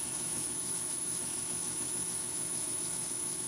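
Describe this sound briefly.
Chinese mini lathe running steadily at about 1220 rpm, the motor and drive humming under a constant high whine, while a turning tool takes the hexagon off a part held in the three-jaw chuck.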